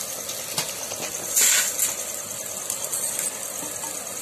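Pot of sweet potatoes boiling in water, with a steady hiss and light bubbling and clicks. There is a short, louder noise about one and a half seconds in.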